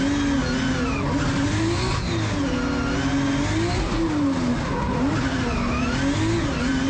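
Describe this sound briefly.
Nissan S14 drift car's 2JZ straight-six engine, heard from inside the cabin, revving hard through a drift run, its pitch climbing and falling again and again, with tyres squealing as the car slides.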